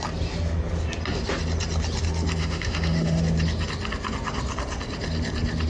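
Quartz stone rubbed quickly back and forth over a dry, unfired clay cup, a faint rapid scraping with an occasional small click: the clay being burnished to a shine before firing.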